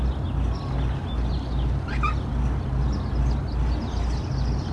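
A boat engine idling with a steady low throb, as birds chirp here and there over it.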